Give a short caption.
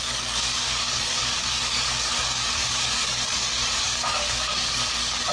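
Vegetables (baby bok choy, okra, snow peas and broccoli) sizzling in olive oil in a hot stainless-steel skillet, stirred with a wooden spoon, with occasional light clicks of the spoon against the pan.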